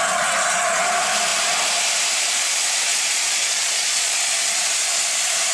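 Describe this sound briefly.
Steady, loud hiss of steam escaping from LNER A4 Pacific steam locomotive 60007 Sir Nigel Gresley as it stands, with a steady note running through the hiss and no exhaust beats.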